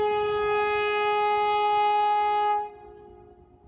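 Vande Bharat Express train horn sounding one long blast of nearly three seconds as the train approaches: a loud single note that sags a little in pitch near the end and cuts off sharply.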